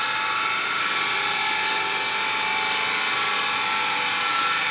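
Steady mechanical hum with a thin whine from a running jig boring machine, held even with no change in pitch or level.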